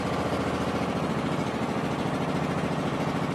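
Briggs & Stratton single-cylinder OHV engine on a riding lawn tractor running steadily, with an even pulse, its valves freshly adjusted.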